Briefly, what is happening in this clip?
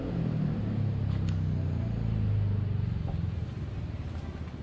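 Street traffic noise.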